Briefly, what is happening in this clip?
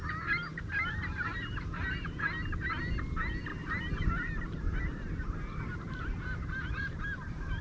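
A flock of birds calling, many short overlapping calls in a continuous chorus.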